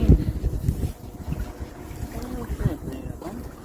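Wind buffeting the phone's microphone, loud for about the first second and then dropping to a lower rumble, with faint voices in the background.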